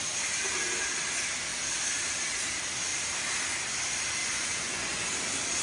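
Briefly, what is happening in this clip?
Packaging line running steadily: conveyor belts and a checkweigher carrying shrink-wrapped cartons, giving a continuous machine hum and hiss. A faint high whine comes and goes through the first two-thirds.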